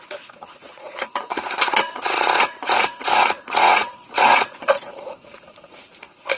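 Sewing machine stitching a straight seam across layered cotton fabric, run in a string of short bursts from about one and a half seconds in, with a longer run near the end.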